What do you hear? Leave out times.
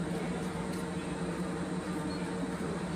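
Steady electrical hum from a stationary Kintetsu electric train, with one low tone held throughout.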